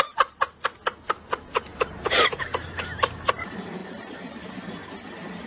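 Laughter: a quick run of short laughs, about four or five a second, spacing out and fading over about four seconds, with one louder, breathy laugh in the middle. After that there is only a quiet room background.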